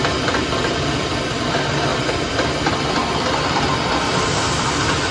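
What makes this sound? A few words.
drill press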